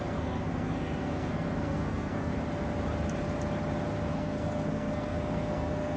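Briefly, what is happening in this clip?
Volvo B10M Citybus double-decker heard from inside on the upper deck while under way: its mid-mounted underfloor six-cylinder diesel runs steadily, with road and body noise. The engine pitch rises slowly throughout as the bus gathers speed.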